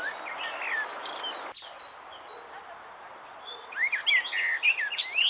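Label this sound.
bird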